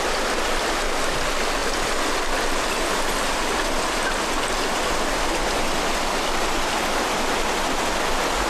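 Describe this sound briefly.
Shallow river running over stones and rocks: a steady rush of flowing water.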